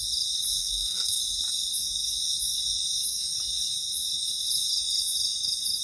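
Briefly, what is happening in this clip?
Night-time chorus of forest insects such as crickets, a steady layered high trill.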